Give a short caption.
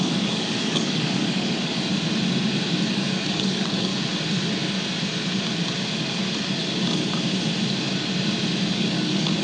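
Steady car engine and road noise inside a moving car, heard through the playback of a videotaped drive.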